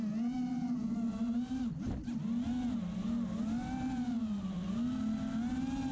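The four Racerstar BR2205 2300kv brushless motors and propellers of a 5-inch FPV race quadcopter buzzing in flight, heard from the camera on the drone itself. The pitch keeps swinging up and down with the throttle. About two seconds in, the buzz drops sharply and comes straight back as the throttle is chopped and punched again.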